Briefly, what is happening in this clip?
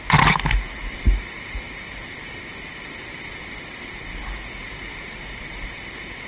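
A cluster of loud knocks and scrapes.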